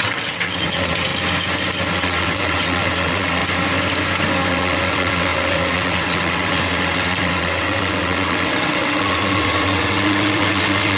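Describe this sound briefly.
Komatsu PC200 hydraulic excavator's diesel engine running steadily while it digs and loads rock and soil into a dump truck.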